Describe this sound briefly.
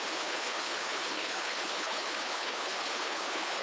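Waterfall: a steady, unbroken rush of falling water that does not change over the whole stretch.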